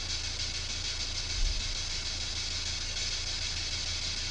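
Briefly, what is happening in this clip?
Steady hiss of static over a low electrical hum.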